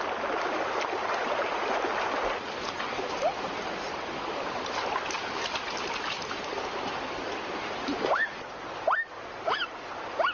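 Shallow stream running and splashing over rocks, a steady rush of water. Near the end a series of short rising whistles comes in, several in a row about half a second to a second apart.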